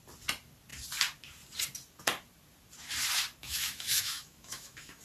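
Oracle cards being drawn from a fanned-out deck by hand: soft sliding swishes and light clicks of card against card, several in a row, quiet.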